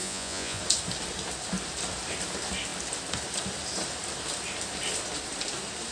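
A person eating egg curry and rice with their fingers: wet chewing and mouth smacks, heard as scattered soft clicks over a steady background hiss.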